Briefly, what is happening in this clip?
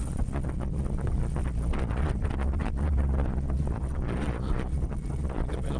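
Wind buffeting the microphone over the steady low rumble of a vehicle moving along a wet road in rain, with irregular gusts.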